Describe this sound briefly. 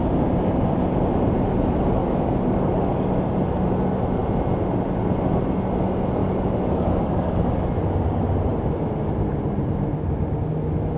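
Polaris two-stroke snowmobile engine running at a steady cruising speed along the trail, a loud even drone with track and rushing-air noise.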